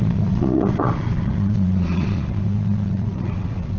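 A glass dropper clicks once against the neck of a small cosmetic elixir bottle about a second in, just after a short soft handling sound. A steady low hum runs underneath.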